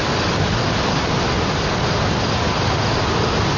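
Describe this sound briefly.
Outdoor meadow ambience: a steady hiss of background noise with a faint, high insect chirp repeating evenly.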